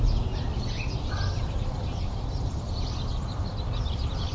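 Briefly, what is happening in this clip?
Outdoor ambience of birds: many short high chirps and twitters throughout, with a few lower calls late on, over a steady low rumble.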